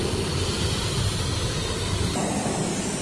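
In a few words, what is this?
spray can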